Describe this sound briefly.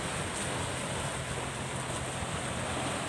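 Steady wash of sea surf, an even noise that holds at one level without breaks.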